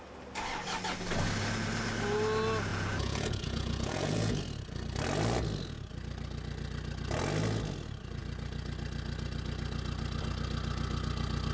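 Toyota Hilux N70 diesel engine starting up, then revved three times, each rev rising and falling. It then settles into a steady idle for the last few seconds.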